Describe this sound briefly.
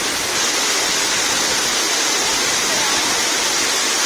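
Large waterfall cascading down a rock face, a steady rushing of falling water.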